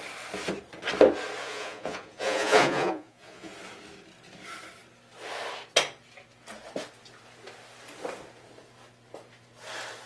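Hands rummaging in a cardboard box: cardboard and paper rustling and rubbing in several bursts, a sharp knock about six seconds in, a few small clicks, and a last short rustle near the end. A faint steady hum lies underneath.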